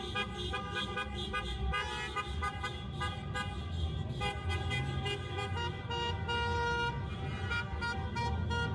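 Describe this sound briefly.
Car horns of a slowly passing line of sedans, several held tones sounding together over the low run of engines, with a quick regular pulsing through them.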